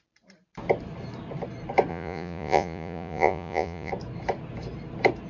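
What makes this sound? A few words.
screwdriver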